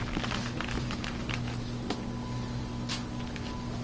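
Soft, scattered rustles and clicks of a plastic zip-top bag and a damp paper towel being handled close to the microphone, over a steady low hum.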